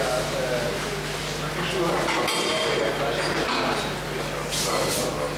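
Indistinct off-microphone talk from several people, with two sharp clinks or knocks about two and a half and three and a half seconds in and a short rustle near the end.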